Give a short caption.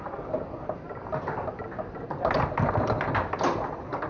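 Foosball being played on a Tornado table: the hard ball clacks off the plastic men and walls, and the rods knock as they are slid and struck.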